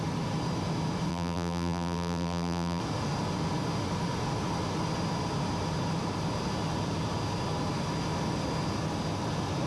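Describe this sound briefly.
Cabin noise of a Cessna P210 Silver Eagle's Rolls-Royce turboprop engine and propeller running steadily in flight, heard inside the cockpit, with a low drone and a faint steady higher tone above it.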